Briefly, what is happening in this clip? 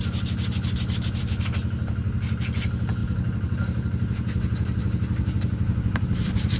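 Hand file rasping back and forth on a knife handle, a continuous scraping rub.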